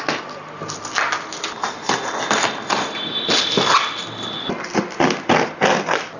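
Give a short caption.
Plastic stretch wrap being snipped with scissors and pulled off a cardboard box, crinkling and crackling in quick irregular rustles.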